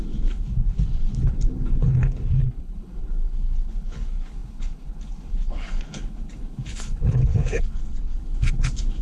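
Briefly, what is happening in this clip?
Fillet knife working meat off a hanging deer carcass.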